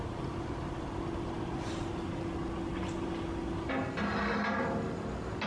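Glass bottles set down one after another on a metal cart tray: three knocks with a short ringing clink, starting about three and a half seconds in, the second the loudest.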